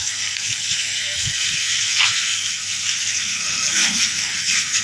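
Water from a hose spraying onto a bicycle as it is washed: a steady hiss of spray.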